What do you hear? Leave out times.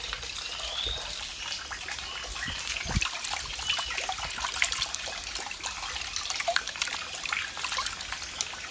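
Hands working wet clay and dipping into a bowl of muddy water.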